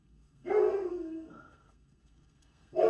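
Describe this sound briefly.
A woman coughing and breathing hard from the burn of an extremely hot chocolate bar.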